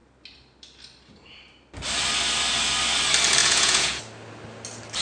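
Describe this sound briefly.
Cordless drill-driver driving a bolt into a motor's mounting bracket: a few faint clicks first.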